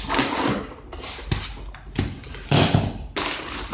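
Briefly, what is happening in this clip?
Cardboard packaging being handled: box flaps and packed parts scraping and knocking, and a plastic bag and packing paper crinkling.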